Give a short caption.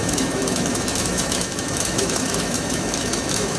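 Dual-shield (gas-shielded flux-cored) wire welding arc running a long bead without a break: a steady, dense crackle.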